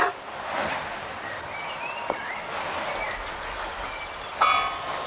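Knocks as a plastic jug is set down on a tiled floor, then a ringing metal clink about four and a half seconds in as a pot on a small gas burner is handled. Birds chirp now and then over a steady outdoor background.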